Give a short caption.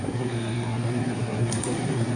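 Steady low background hum.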